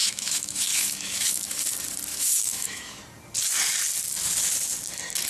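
Beach pebbles and gritty sand crunching and scraping in irregular bursts, with a longer, louder stretch from about three and a half seconds in.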